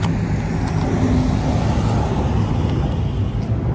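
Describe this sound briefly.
Steady low rumble of a motor vehicle, with a few faint clicks.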